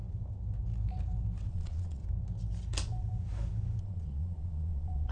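Steady low rumbling hum of a spaceship cabin's background drone, with a single sharp click about two and a half seconds in and a short rustle near the end.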